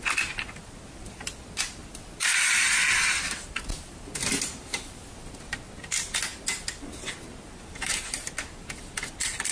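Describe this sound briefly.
Light clicks and taps of hands handling small die-cast model cars and working their opening doors.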